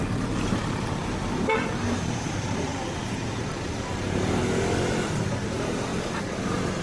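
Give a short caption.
Street sound of a steady low traffic rumble under background voices.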